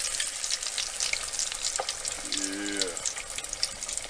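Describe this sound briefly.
Beer-battered fish fillets deep-frying in hot oil, a dense steady crackle and sizzle, with a few sharp clicks along the way.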